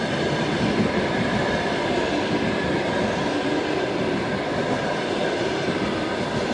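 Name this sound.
passenger train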